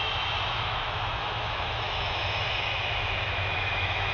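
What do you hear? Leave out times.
Boeing 767-300ER's Rolls-Royce RB211 turbofans at low taxi power as the airliner taxis toward the listener: a steady jet rumble with a high whine that slowly drifts up and down in pitch.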